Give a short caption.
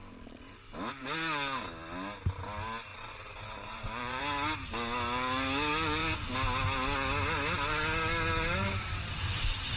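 Kawasaki KX125 two-stroke motocross bike engine revving up and dropping off again and again as the throttle is worked around a dirt track, its pitch climbing and falling. Heard with a steady low rumble on the helmet-mounted microphone and a few sharp knocks.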